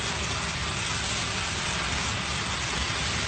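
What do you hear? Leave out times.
A drilling well blowing out: a tall jet of muddy water shooting up past the drill rig, heard as a loud, steady rushing noise, with the spray falling back like a heavy downpour.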